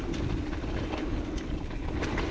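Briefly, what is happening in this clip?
Mountain bike riding down a dirt trail, heard from a chest-mounted GoPro: steady rolling noise from the tyres, low wind rumble on the microphone that swells as the speed picks up, and scattered knocks and rattles from the bike over bumps.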